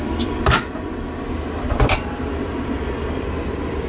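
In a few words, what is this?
closet door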